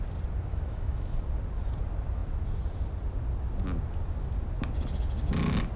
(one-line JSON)
{"title": "hohensaaten/oder: pine forest - the city, the country & me: squeaking pine tree", "date": "2016-03-27 15:49:00", "description": "squeaking pine tree, wind, birds, pusher boat on the oder river getting closer\nthe city, the country & me: march 27, 2016", "latitude": "52.89", "longitude": "14.16", "altitude": "5", "timezone": "Europe/Berlin"}